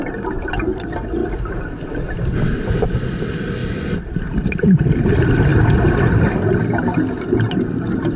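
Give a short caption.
Scuba diver breathing through a regulator underwater: a brief hiss on each inhale.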